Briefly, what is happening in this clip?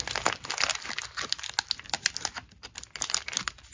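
Foil wrapper of a nougat-and-fruit bar crinkling as it is handled and turned in the hands, in several spells of crackling with short pauses.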